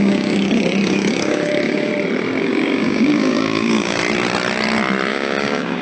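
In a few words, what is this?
motorcycle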